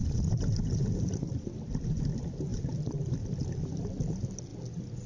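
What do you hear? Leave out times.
Scuba breathing heard through an underwater camera.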